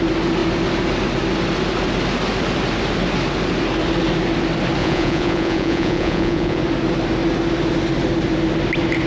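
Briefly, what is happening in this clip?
Steady rush of wind and churned water from the moving ship's wake, over a steady hum from the cruise ship.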